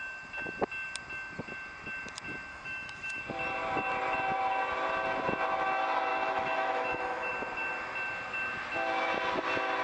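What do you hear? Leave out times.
Multi-chime air horn of an approaching BNSF ES44AC locomotive sounding for the grade crossing.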